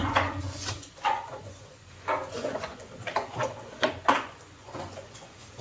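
A faint series of irregular light clicks, taps and rustles, about eight in all, of small things being handled, over a low steady hum.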